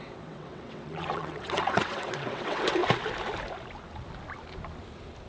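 Water splashing and sloshing in a shallow pool for about two seconds, with a few sharp knocks among the splashes, then fading to a faint steady background.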